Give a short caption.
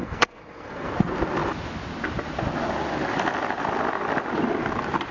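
Skateboard wheels rolling over pavement and concrete, broken by sharp clacks of the board's tail popping and the board landing, repeated over several tricks.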